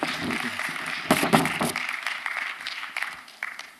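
Congregation applauding, the clapping dying away over the last second or two.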